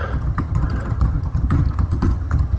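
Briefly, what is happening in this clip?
Typing on a computer keyboard: a run of quick, unevenly spaced keystroke clicks.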